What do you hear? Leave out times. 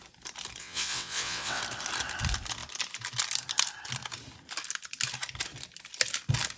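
Foil wrapper of a 1991 Upper Deck football card pack being torn open and crinkled by hand, a continuous run of crackles and rips.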